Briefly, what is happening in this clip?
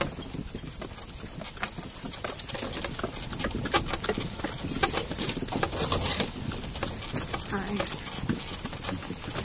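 Hooves of a cart-pulling equine clip-clopping as it walks along a dirt track, with many small knocks and clicks from the moving cart and harness.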